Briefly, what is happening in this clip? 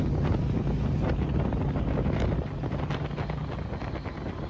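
Harley-Davidson motorcycle engine running at highway speed, heard from on the bike with heavy wind noise on the microphone.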